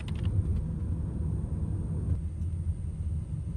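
Steady low rumble of road and engine noise heard from inside a moving taxi.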